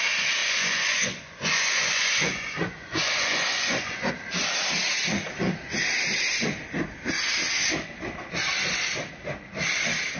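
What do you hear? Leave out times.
Steam locomotive pulling away with its cylinder drain cocks open.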